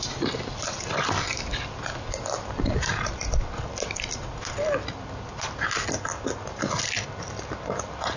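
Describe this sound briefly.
Sulphur-crested cockatoos cracking and crunching seed in their beaks: a dense, irregular run of sharp cracks and clicks from several birds feeding at once.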